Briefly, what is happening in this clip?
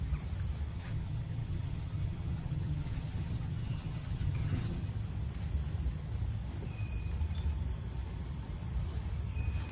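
Steady, high-pitched insect chorus.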